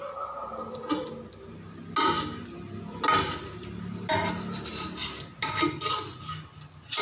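Metal slotted spatula scraping and tapping against a non-stick wok, working under the edge of a pizza to loosen it from the pan. The scrapes come in about eight separate strokes, with a pair close together near the end.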